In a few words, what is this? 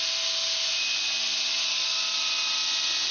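circular sawmill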